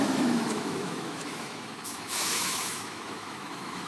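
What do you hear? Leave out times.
Automated side-loader garbage truck working.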